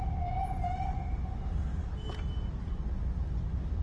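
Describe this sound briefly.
An emergency vehicle siren wailing.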